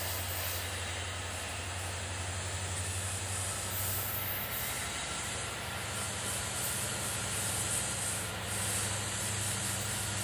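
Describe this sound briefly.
Freight train led by two EMD SD70ACe diesel locomotives approaching, their engines making a deep steady drone, with the horn sounding.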